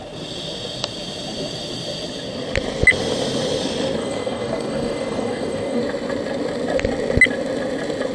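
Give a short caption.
Scuba diver breathing through a regulator, muffled through an underwater camera housing: hissing inhales alternate with surging, rumbling bursts of exhaled bubbles. A few sharp clicks cut in along the way.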